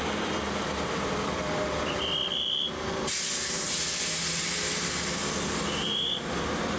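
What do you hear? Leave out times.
Diesel multiple unit engines idling steadily with a low, regular throb.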